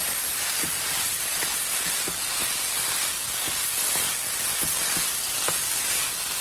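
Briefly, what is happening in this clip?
Sliced boiled pork ear and cheek sizzling steadily as they are stir-fried in a hot pan, with small clicks and scrapes from a wooden spatula stirring them.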